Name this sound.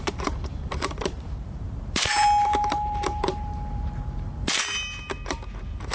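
rifle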